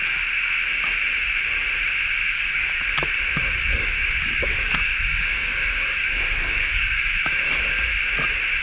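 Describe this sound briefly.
A steady, shrill chorus of insects, a dense high drone that holds level. Underneath are scattered faint clicks and taps from a filleting knife working perch fillets on a wooden chopping board.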